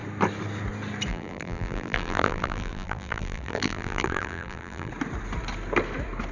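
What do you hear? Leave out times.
Skateboards at a concrete skatepark: wheels rolling on the concrete, broken by a series of sharp wooden clacks at irregular intervals as boards pop and land.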